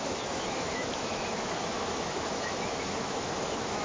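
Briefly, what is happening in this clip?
Summer forest ambience.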